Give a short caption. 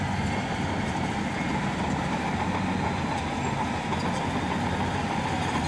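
Heavy diesel earthmoving machinery running loud and steady.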